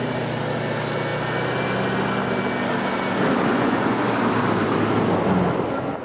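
Oshkosh JLTV's turbodiesel V8 running as the vehicle drives, a steady engine and road noise that builds slightly and fades out near the end.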